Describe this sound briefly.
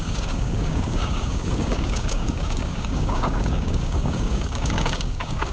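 Mountain bike riding fast down a dirt singletrack: wind buffeting the GoPro microphone over tyre rumble, with scattered sharp clicks and rattles from the bike.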